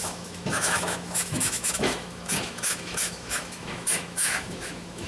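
Felt-tip marker scratching across paper in a dozen or so quick, irregular strokes, over a faint steady hum.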